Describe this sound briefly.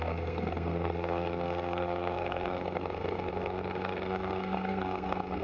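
Small competition car's engine pulling at high revs, heard from inside the stripped, roll-caged cabin as the car is driven hard.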